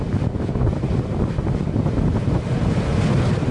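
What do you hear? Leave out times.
Scoop wheel of a wind-driven polder drainage mill (wipmolen) turning fast, its paddles churning and splashing water through the wheel race, with wind buffeting the microphone.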